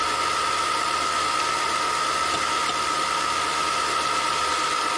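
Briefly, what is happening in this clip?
RC scale construction machinery running: a steady high whine from small electric motors and a hydraulic pump, with a fast fine rattle under it, as the RC hydraulic excavator works its arm and bucket.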